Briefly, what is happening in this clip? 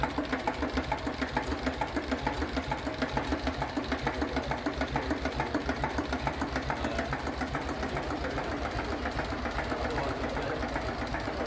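Lister JP3 three-cylinder stationary diesel engine running steadily with an even, rapid beat.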